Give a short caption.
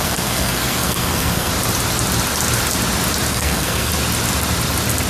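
Steady rain falling, with many individual drops ticking sharply close by.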